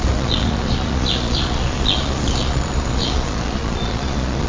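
A small bird chirping over and over, short high chirps about two a second, over a low steady hum.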